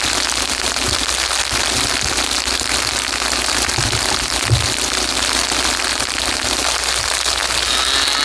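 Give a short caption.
Steady crackling hiss full of fine clicks.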